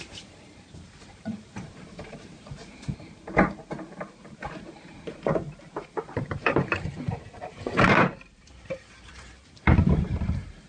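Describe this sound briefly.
Irregular knocks, clicks and clatters of wooden pieces and hand tools being picked up, moved and set down on a wooden workbench.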